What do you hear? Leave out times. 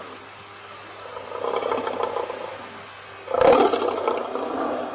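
Lion roaring.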